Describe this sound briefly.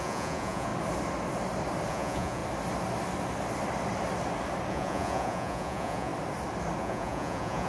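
MTR M-Train electric multiple unit running along the track, heard from inside the passenger car: a steady, unbroken rumble of wheels and running gear.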